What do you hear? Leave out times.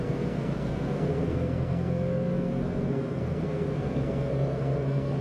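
Cummins ISL diesel engine and Allison B400R six-speed automatic transmission of a New Flyer D40LFR transit bus running under way, heard from inside the cabin. The running is steady and loud.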